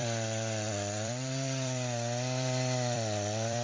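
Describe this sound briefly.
Two-stroke chainsaw cutting through lake ice at high revs, its pitch sagging and recovering again and again as the bar loads up in the cut.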